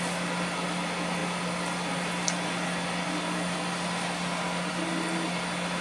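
Ender 3 3D printer running mid-print: a steady fan hum, with short changing stepper-motor tones as the print head and bed move.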